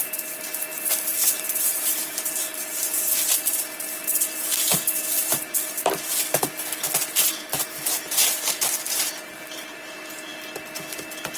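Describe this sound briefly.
Paper crinkling and rustling in several bursts as it is folded over and handled, after a run of scattered light clicks and taps, over a steady faint hum.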